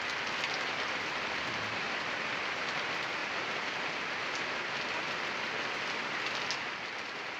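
Steady rain falling on surfaces, an even hiss with a few faint drop ticks.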